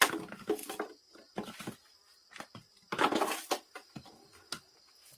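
Dry sticks and straw being handled by hand, rustling and knocking in several short, irregular bursts.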